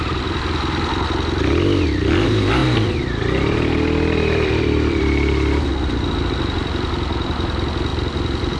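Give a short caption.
Motorcycle engine running under way in traffic, its pitch rising and falling with the throttle several times, over a steady rushing noise of wind and road.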